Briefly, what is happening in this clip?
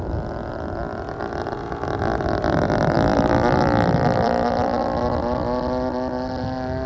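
DLE 20cc single-cylinder two-stroke gas engine of an RC airplane in flight, its pitch shifting with throttle.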